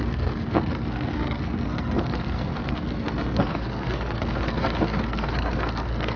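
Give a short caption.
Heavy rain drumming on a car heard from inside the cabin as it drives through floodwater, over the steady hum of the engine.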